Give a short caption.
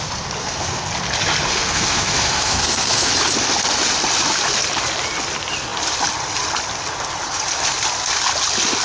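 Tall grass and weeds rustling and crackling as they are pushed through.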